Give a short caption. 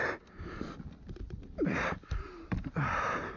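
A dirt-bike rider breathing hard and out of breath.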